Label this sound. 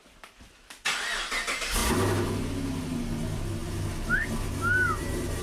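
car engine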